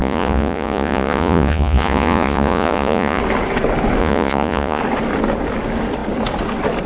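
Specialized Levo electric mountain bike's tyres rolling over a gravel trail, a steady crunching rumble mixed with wind on the microphone. There is a heavier thump about one and a half seconds in, and a few sharp clicks and knocks from the bike over bumps later on.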